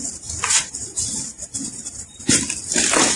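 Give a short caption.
Hard chunks of dry, packed earthy sand crushed and crumbled between fingers: irregular crisp crackles and crunches as the chunks break, over a constant high sandy hiss.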